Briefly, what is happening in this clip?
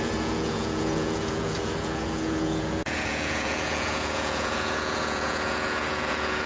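John Deere tractor engines running steadily under load with PTO-driven silage equipment, a pull-type forage harvester chopping and blowing silage into a wagon among them.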